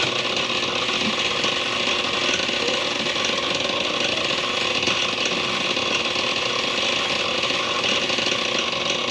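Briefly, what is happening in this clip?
A motor-driven machine running steadily without a break, a constant whine over dense mechanical noise.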